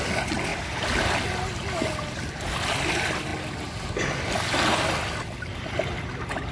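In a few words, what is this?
sea waves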